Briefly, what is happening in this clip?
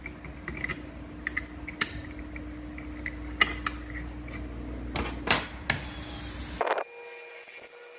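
Small metal clicks, taps and scrapes as a nut and washer are fitted onto a motor shaft and tightened with a small spanner to hold an abrasive cutting disc.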